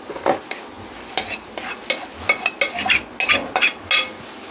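A metal spoon scraping ground beef off a plate into a stainless steel mixing bowl: a dozen or so irregular clinks and taps of spoon against plate and bowl, the loudest near the end.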